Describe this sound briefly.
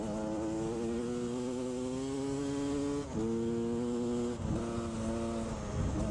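Two-stroke engine of a 2011 KTM 250 XC enduro bike under hard acceleration, its pitch climbing through each gear and dropping at each upshift, again and again.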